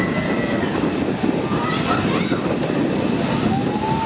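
Steady wind rumbling over the microphone as a rocket-ship ride carries the camera round at speed.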